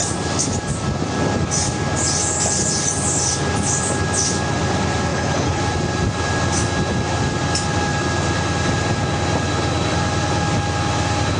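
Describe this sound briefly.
Class 68 diesel locomotive's Caterpillar V16 engine and the train running, heard from inside the hauled coach as a steady low drone that grows slightly louder.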